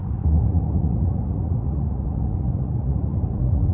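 Steady low road and tyre noise inside the cabin of a 2023 Honda Ridgeline pickup cruising at highway speed.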